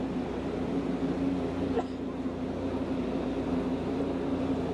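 Whale-watching tour boat's engine running with a steady low drone.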